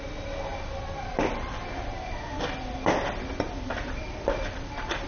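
Badminton rackets striking a shuttlecock in a rally: three sharp hits about a second and a half apart, with fainter ticks between them.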